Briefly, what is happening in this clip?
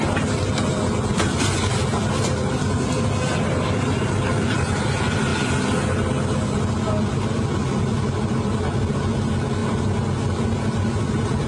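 Excavator's diesel engine idling steadily, with a few scattered knocks and clatter from the demolition site.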